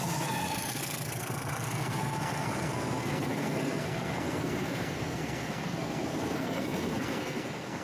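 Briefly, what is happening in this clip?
Sawunggalih long-distance passenger train passing through the station, its wheels and carriages rumbling and clattering over the track.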